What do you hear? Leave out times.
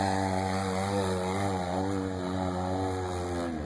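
Off-road vehicle engine revving.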